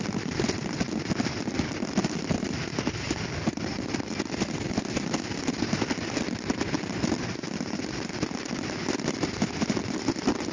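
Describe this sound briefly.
Large aerial fireworks display: a rapid, unbroken run of shell bursts and crackle from many fireworks going off at once.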